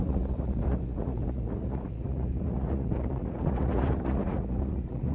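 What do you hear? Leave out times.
Wind buffeting an outdoor microphone.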